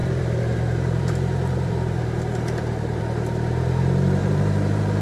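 Toyota Land Cruiser's engine running at low revs while the truck crawls up a rutted track on winch cable; the revs sag slightly about one and a half seconds in, then rise about three and a half seconds in.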